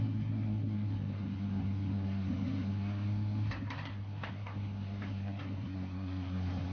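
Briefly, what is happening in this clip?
Jagdpanther tank destroyer's Maybach HL230 V12 petrol engine running under load as the tank climbs the ramps onto a low-loader trailer.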